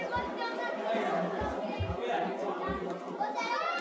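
Crowd chatter in a large hall, with children's voices and a few short low thumps.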